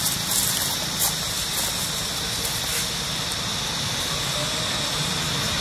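Steady outdoor background: a constant low rumble under an even high hiss, with no distinct event standing out.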